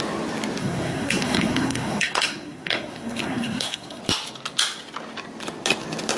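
Snap-on plastic back cover of a Samsung Galaxy Grand being prised off the phone, its clips letting go in about a dozen sharp, irregular clicks and snaps, with the sound of fingers handling the phone in between.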